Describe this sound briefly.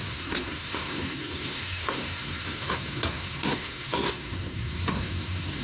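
Shredded cabbage, carrots and meat sizzling in a stainless steel wok while a metal utensil stirs and turns them.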